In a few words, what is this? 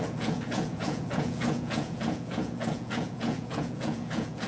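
sausage stuffer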